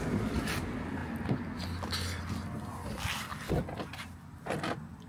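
Car door being opened: a single sharp thump of the latch and door about three and a half seconds in, followed by a couple of lighter clicks, over a steady low hum.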